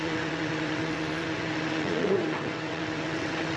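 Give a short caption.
Scrap-yard material handler working with a lifting magnet over a steady engine hum.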